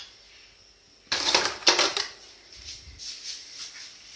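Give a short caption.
A drawer being pulled open and a hand rummaging through it, with small metal objects clattering and clicking.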